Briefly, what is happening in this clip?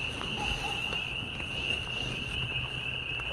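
A steady, high-pitched chorus of night insects, with a few faint rustling noises.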